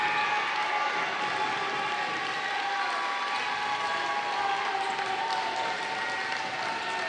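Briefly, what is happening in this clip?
Live sound of a high-school basketball game in a gym: a basketball bouncing on the court under shouting voices of players and spectators.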